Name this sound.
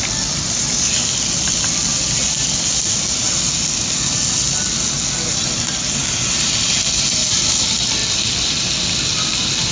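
sizzling food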